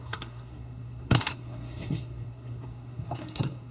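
Scattered small clicks and taps, the loudest about a second in, as a small plastic bottle of yellow craft paint is handled, its cap taken off, and both are set down on a hard tabletop.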